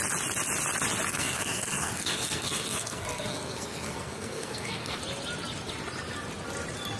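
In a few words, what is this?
pouring water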